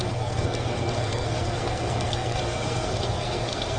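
Water washing steadily over the riffles of a gold concentrating table, with a steady low machine hum underneath.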